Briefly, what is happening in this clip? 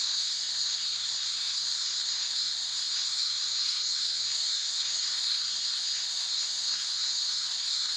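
Steady white-noise hiss, even and unbroken, strongest in the upper-middle range with little bass: a continuous sleep sound for lulling a baby.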